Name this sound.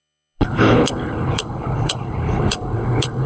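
turn signal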